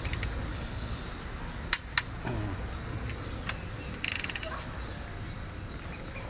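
Torque wrench ratcheting in short runs of clicks while cylinder head bolts are tightened on the first pass to 30 foot-pounds, with a single sharper click about two seconds in.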